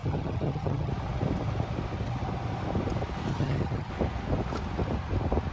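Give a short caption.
Open-sided tuk-tuk riding along a road.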